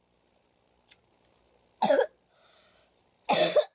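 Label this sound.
cough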